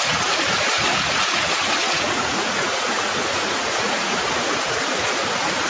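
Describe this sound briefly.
A shallow rocky stream flowing, a steady rush of water over stones.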